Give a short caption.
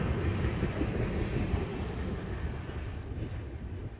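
Freight cars loaded with trash containers rolling past: a steady noise of steel wheels on the rails with scattered sharp clicks as wheels cross rail joints.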